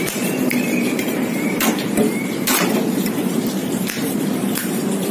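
A caged plain prinia moving about its bamboo cage: a string of sharp, irregular clicks and snaps, with one louder, longer crackle about two and a half seconds in.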